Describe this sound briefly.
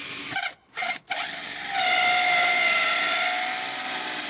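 Cordless DeWalt drill driving a 2.5-inch hole saw through the side panel of a fiberglass boat, its whine sagging and recovering as the saw bites. It runs in stretches.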